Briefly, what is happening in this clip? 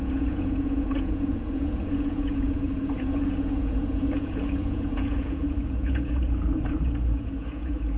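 Water rushing and slapping against the side of a fishing boat's hull.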